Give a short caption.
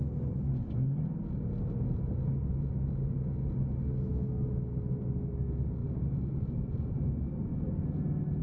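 Cammed, supercharged V8 of a straight-piped Shelby GT500 droning steadily while cruising, heard from inside the cabin.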